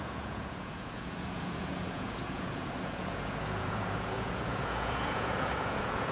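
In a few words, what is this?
ambient noise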